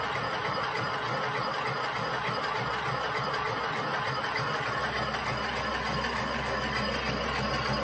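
The belt-driven electric motor and rod drive of one half of a 5-inch-gauge model Rhaetian Railway Ge 6/6 I locomotive run steadily on a bench test stand: wheels, gearing and side rods turning with a mechanical clatter. A deeper hum comes in about halfway through.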